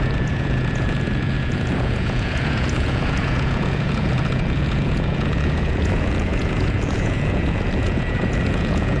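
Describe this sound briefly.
Motorcycle engine running at a steady cruise, with wind rushing over the microphone.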